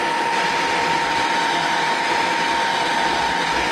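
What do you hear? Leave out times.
Electric heat gun running steadily, blowing hot air to dry wet texture paint on a foam column: an even rush of air with a steady whine on top.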